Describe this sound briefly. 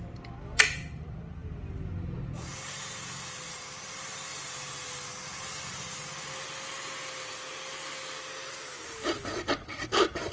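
A few light clicks and knocks of thin wood strips being handled.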